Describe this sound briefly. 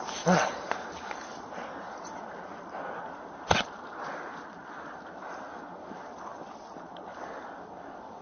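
Steady outdoor background noise.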